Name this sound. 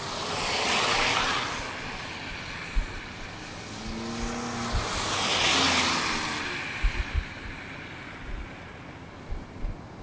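passing car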